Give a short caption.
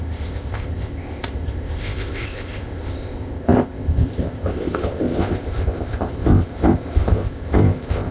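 Screwdriver driving a screw into the soft wood of an RV cabinet door to fit a hinge.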